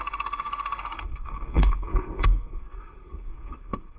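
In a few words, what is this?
airsoft gun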